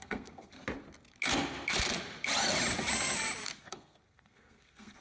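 Cordless drill-driver turning a long extension and T30 Torx bit to undo a front bumper bolt. A few light clicks and knocks come first, then two short bursts of the drill, then a steadier run of about a second before it stops.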